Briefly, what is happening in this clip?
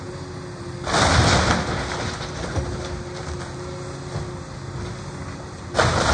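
Caterpillar tracked excavator engine running steadily while its bucket tears into a wood-frame cabin.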